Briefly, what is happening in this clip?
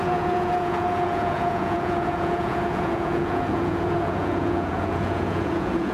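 Claas Jaguar 970 self-propelled forage harvester chopping maize, its V12 engine and crop flow running steadily at full work with a high steady whine over the machinery noise, together with the engine of a Fendt 824 Vario tractor travelling alongside with the silage trailer.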